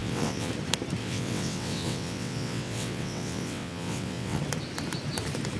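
Dry pine needles and twigs catching fire and crackling, with irregular sharp pops and snaps over a steady low rumble as the flames take hold.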